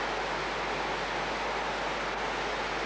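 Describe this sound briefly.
Waterfall: water pouring down a rock face and over boulders, a steady, unbroken rush.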